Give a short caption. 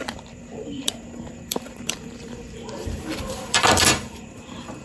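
Plastic blood collection tubes set down by hand on a hard tabletop.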